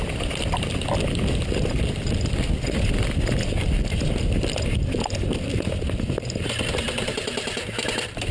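Rumble of wind and movement with scattered footfalls and gear knocks as airsoft players run. About two seconds before the end, an airsoft electric rifle fires full-auto bursts, a fast even clatter of shots with a brief break between bursts.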